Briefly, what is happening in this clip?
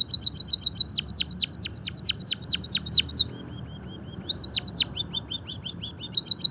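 White-headed munia (emprit kaji) calling and singing.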